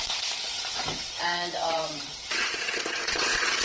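Hot oil sizzling and crackling around a whole papio frying in a pan. About one and a half seconds in, a short wavering vocal sound lasts about a second over the sizzle.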